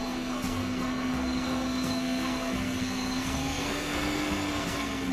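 Electric stand mixer motor whirring steadily as it whisks juice, with a steady hum that rises slightly in pitch about four seconds in and then fades out near the end.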